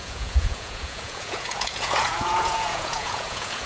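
Water splashing in a fish-farm tank, with fish thrashing at the surface for feed over the steady pour of the tank's inflow pipes. A single low thump comes just over half a second in, and short splashes cluster near the middle.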